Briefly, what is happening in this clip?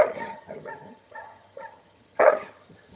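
Young Dutch Malinois giving defence barks at an agitating decoy: rapid bursts of several loud barks.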